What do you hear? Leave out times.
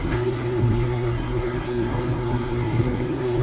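Steady mechanical hum of a room air-conditioning unit, with a few faint rustles of clothing being adjusted.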